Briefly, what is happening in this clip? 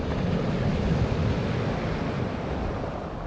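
Sea waves breaking on a pebble beach.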